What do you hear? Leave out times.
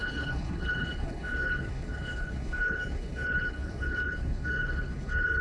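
Reversing alarm on road-paving machinery beeping at an even rate throughout, over the steady low rumble of the road roller's and paver's engines.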